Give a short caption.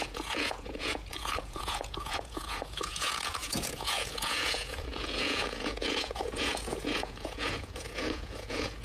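Close-up crunching and chewing of fluffy freezer frost, bite after bite.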